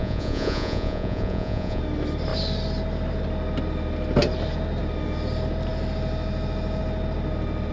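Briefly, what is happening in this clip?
Kioti DK6010 tractor's diesel engine running steadily while powering its KB2485 backhoe, with a hydraulic whine that comes and goes as the controls are worked.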